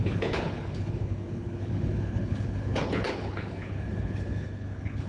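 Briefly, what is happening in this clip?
Diesel engine of a loading machine running steadily.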